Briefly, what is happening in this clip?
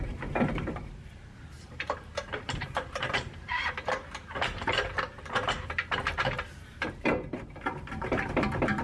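Hand tools clicking and clinking against steel suspension parts as a lower control arm's ball joint is fitted into the steering knuckle, with stretches of rapid ratchet-like clicking.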